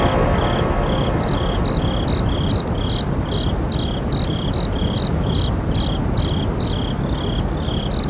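Crickets chirping faintly: a steady run of short, high chirps at two alternating pitches, over a low background hiss.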